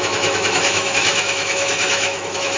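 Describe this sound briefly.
Wood lathe running with a steady hum while a hand-held gouge shaves a large spinning log blank, giving a continuous rasping cut.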